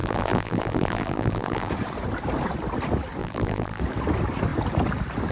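Water rushing and splashing along the hull of a small wooden sailing skiff under way, in a constant run of irregular little splashes. Wind buffets the microphone with a low rumble.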